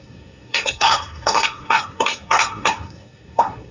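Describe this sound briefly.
A metal spoon clinking against steel dishes as beaten egg batter is scraped from a steel bowl and spread over rolled paratha dough on a steel plate: a rapid run of about ten light, ringing clinks.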